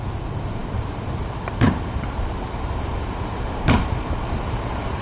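A basketball bounced twice on a concrete driveway, two slow dribbles about two seconds apart, over steady wind noise on the microphone.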